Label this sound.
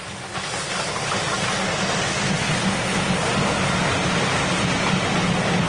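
passenger train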